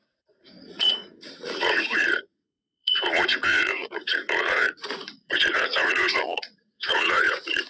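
Speech from a played-back voice-note recording, in stretches broken by abrupt dead-silent gaps.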